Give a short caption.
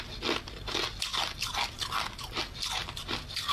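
Hard, clear ice cubes being bitten and crunched between the teeth: dense runs of sharp cracks, with a few short pauses between mouthfuls.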